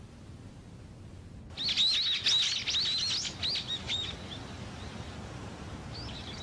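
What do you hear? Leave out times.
Birds chirping.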